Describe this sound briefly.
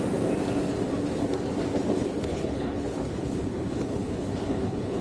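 Escalator running while being ridden downward: a steady mechanical rumble with a constant low hum.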